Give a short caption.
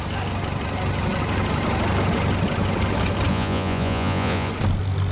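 Vintage Farmall tractor engine running slowly at low throttle as the tractor creeps past close by, growing louder as it nears.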